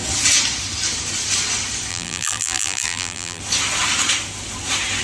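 Four quick, sharp clicks close together, about two seconds in, amid a few soft, faint hissy sounds.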